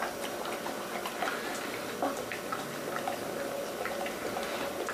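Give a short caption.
Dog licking and eating from a stainless steel bowl: irregular small clicks and wet smacks as its tongue and teeth work against the metal, over a faint steady hum.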